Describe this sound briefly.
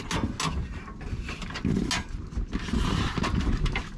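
Knocks, clicks and clatter of camp gear being handled and set down on a foam floor mat: a portable propane heater and stove arranged and a pot set on the stove.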